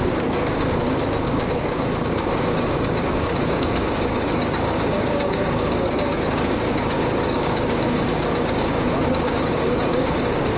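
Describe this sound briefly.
Tractor engine running steadily while driving a round baler through its PTO. The baler's pickup and chamber rollers run along with it as hay is gathered into a bale.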